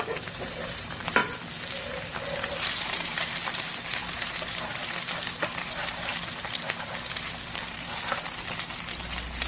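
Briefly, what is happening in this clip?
Egg, vegetable and glass-noodle patties frying in hot oil in a nonstick pan: a steady sizzling with fine crackles.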